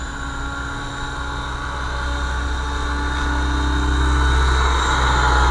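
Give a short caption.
Electric T-Rex 600 ESP model helicopter in flight, driven by a Kontronik Pyro 600 brushless motor: the steady thrum of the main rotor with a high whine from the drive.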